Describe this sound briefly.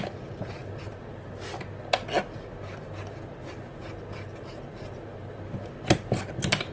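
Steel open-end spanners clicking against each other and the spindle as a small faceplate is tightened onto the spindle of a Proxxon DB 250 mini lathe: about half a dozen scattered sharp metallic clicks, in pairs and threes, over a faint low hum.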